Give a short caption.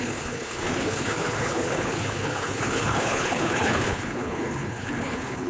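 Komatsu wheel loader's diesel engine running under load while its front plow blade pushes heavy snow.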